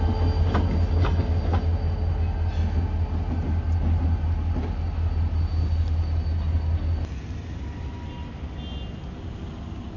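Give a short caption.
EMD SD40-2W diesel locomotives, with 16-cylinder two-stroke engines, running close by as they pass, a heavy low rumble.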